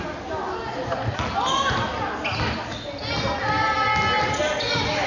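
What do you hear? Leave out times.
A basketball bouncing on a sports-hall floor during play, with voices calling out and echoing in the large hall.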